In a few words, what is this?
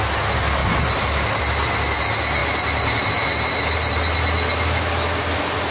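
train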